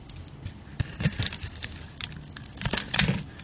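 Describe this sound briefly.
A knife slicing through bars of dry soap with a crusty edge.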